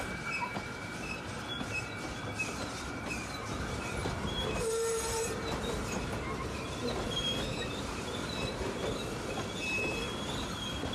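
G-scale model freight cars rolling by on track, their wheels running on the rails with light clicking and short flange squeals, and one louder squeal lasting under a second about five seconds in.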